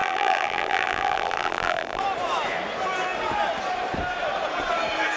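Boxing crowd talking and shouting, many voices at once, with a single dull thud about three and a half seconds in.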